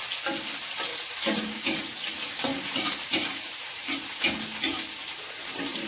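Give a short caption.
Freshly added chopped onions sizzling in hot oil in a metal kadai, stirred with a slotted metal spatula that scrapes and clicks against the pan again and again.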